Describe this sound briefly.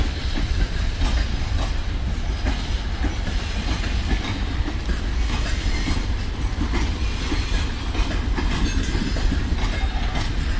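Freight train of open gondola wagons rolling past. The wheels clatter over rail joints in a continuous rumble.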